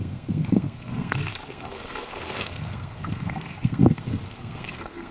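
A canoe moving on a river: water splashing and gurgling along the hull, with a few low thuds about a second in and again around four seconds.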